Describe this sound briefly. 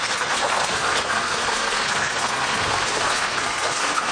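A mass of eels thrashing in shallow water as they crowd over blocks of feed in a feeding frenzy, giving a steady, dense wet splashing and churning.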